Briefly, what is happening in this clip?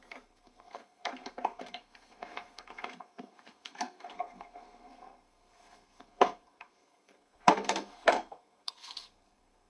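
Clicks, knocks and clatter of a portable record player's case being handled: the case's metal catches unfastened, the lid lifted off and set down, and hands on the turntable's platter.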